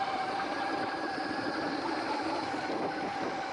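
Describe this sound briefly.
Electric bike motor whining under way on a dirt trail.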